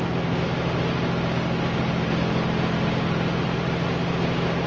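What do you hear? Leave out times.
Small motor-driven rice-milling (husking and whitening) machine running steadily while grain is fed into its hopper: a loud, even machine hum over a dense rushing noise.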